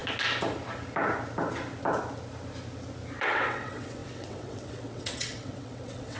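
Hands handling cut magazine paper on a wooden worktable: a series of short knocks and rustles, the loudest about three and a half seconds in.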